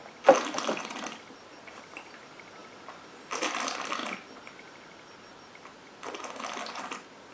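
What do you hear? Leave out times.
Mouth and breath sounds of a taster working a sip of gin.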